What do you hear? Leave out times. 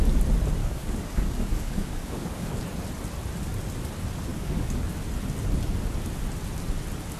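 Steady rain falling on an umbrella.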